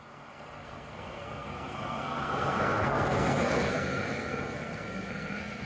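A motor vehicle passing by: its sound swells steadily, is loudest about three seconds in, then fades.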